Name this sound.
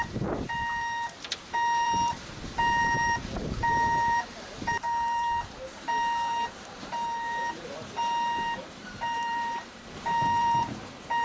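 warning beeper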